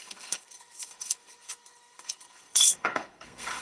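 Light knocks, taps and rubs of a wooden card-table top being lifted off and handled, with one sharp clatter a little under three seconds in.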